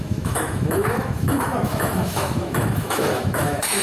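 Table tennis ball in a doubles rally, with bat strikes and table bounces clicking at about two a second. The loudest hit comes near the end.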